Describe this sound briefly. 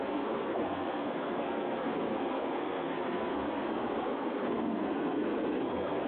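Steady outdoor background hiss with no distinct events: no shot or impact is heard.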